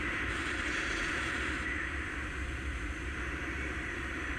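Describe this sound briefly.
Steady rush of airflow over the helmet camera's microphone during a paraglider flight, loud and unbroken.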